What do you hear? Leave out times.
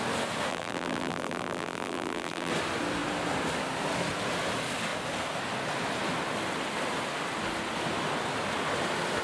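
Ocean surf washing up a sandy beach.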